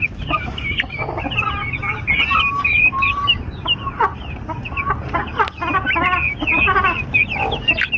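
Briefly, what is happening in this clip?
Young Aseel chickens clucking and cheeping, a steady run of many short high calls with a few longer wavering ones among them.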